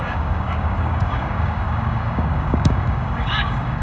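Open-air ambience of a floodlit soccer pitch: steady background noise with a few short, distant honk-like calls, the clearest about three and a half seconds in, and a single sharp knock just before it.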